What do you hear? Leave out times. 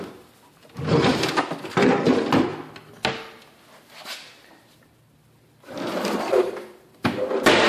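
Wooden cabinet doors and drawers being opened and closed by hand: a run of knocks and thuds in bursts, with short pauses between.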